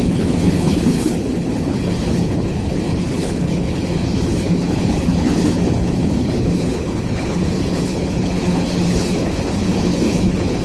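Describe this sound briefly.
Coal train's hopper cars rolling past close by: a steady rumble of steel wheels on rail, with repeated clicks as the wheels cross rail joints.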